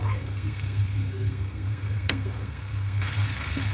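Vegetables and tofu sizzling in a hot pan as a wooden spatula stirs the stir-fry, with one sharp tap of the spatula against the pan a little past halfway; the sizzle grows brighter near the end. A steady low hum runs underneath.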